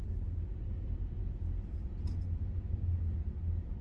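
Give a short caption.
Steady low hum.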